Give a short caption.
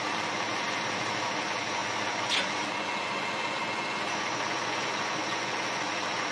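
Ready-mix concrete truck's diesel engine running steadily while it discharges concrete down its chute.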